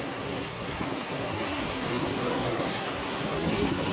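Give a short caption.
Small surf waves breaking and washing up onto the sand, the wash swelling and fading several times, with wind rumbling on the microphone.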